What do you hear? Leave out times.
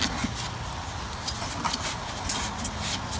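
Microfiber cloth wiping degreaser residue off painted metal and engine-bay parts: quick, irregular rubbing strokes over a low steady rumble.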